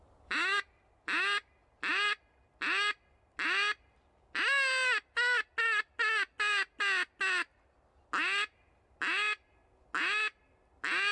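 Handheld duck call blown to imitate a hen mallard's quacking, to lure drakes. It gives five spaced quacks, then a longer drawn-out quack followed by a quick run of about six short ones, then four more spaced quacks.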